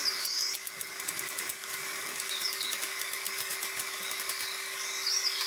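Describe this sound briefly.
Birds chirping now and then over a steady background.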